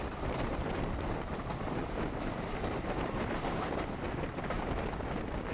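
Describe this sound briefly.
English Electric 16SVT diesel engine of Class 40 locomotive D335 working hard at full power, heard from a carriage window behind it. Wind buffets the microphone, and the train's wheels run on the rails.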